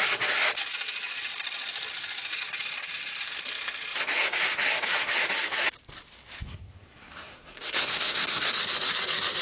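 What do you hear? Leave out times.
Hand sanding of a serrated metal guillotine blade with a sanding block and sandpaper.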